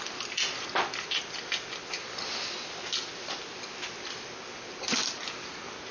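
Eating noises from someone eating double cheeseburgers fast: scattered short clicks and smacks, with the loudest cluster about four and a half seconds in.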